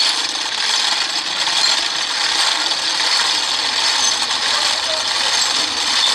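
Iron rope-twisting wheel running steadily, its gears and hook spindles turning as they twist fibre yarn into rope.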